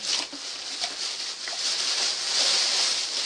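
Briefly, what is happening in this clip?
Clear plastic bag crinkling and rustling as it is worked off a new electric chainsaw.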